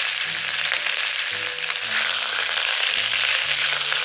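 Slices of pork belly sizzling steadily in oil in a wok over low heat, their fat starting to render, with the light scrape and tap of a mesh spatula moving them about.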